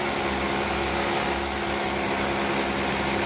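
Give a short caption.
Two corded rotary hammers, a Bosch and a Makita, running together as they drill into concrete blocks: a loud, steady motor and hammering din.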